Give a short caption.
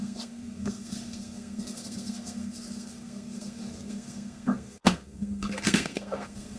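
Art marker tip stroking across paper in two spells of soft, high scratchy hiss, with a few light clicks between them.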